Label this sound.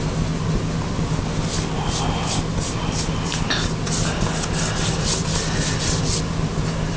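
paintbrush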